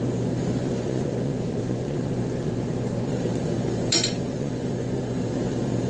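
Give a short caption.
A steady low hum under scattered clicks and taps of a metal spoon and fork against a plate while someone eats.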